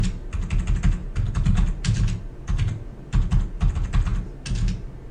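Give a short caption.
Typing on a computer keyboard: runs of quick keystrokes separated by short pauses.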